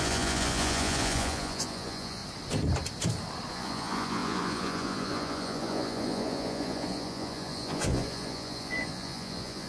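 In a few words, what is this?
car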